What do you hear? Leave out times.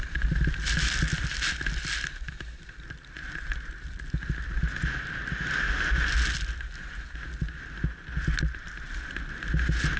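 Skis running fast down a snow slope, with heavy wind buffeting on a body-worn action camera's microphone and the ski edges scraping and chattering over the snow.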